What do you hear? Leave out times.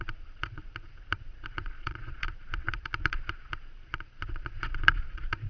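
Mountain bike riding fast down a rough forest singletrack: a constant irregular clatter of knocks and rattles as the bike and the camera jolt over roots and ruts, with rolling tyre noise underneath.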